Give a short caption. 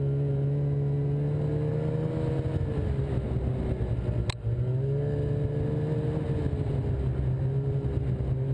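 Ski-Doo snowmobile running at speed along a snow trail, the engine mixed with track and wind noise.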